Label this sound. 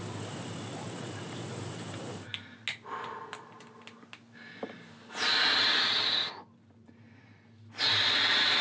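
breathing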